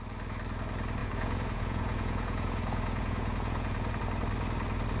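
Boxer-twin adventure motorcycle engine running at low speed in first gear, held on a steady, light throttle with the clutch slipped in its friction zone. It grows a little louder over the first second or so, then holds steady.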